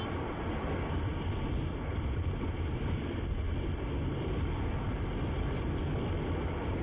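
Wind rushing over the camera of a motorcycle riding at road speed, a steady low rumble with the bike's engine running underneath.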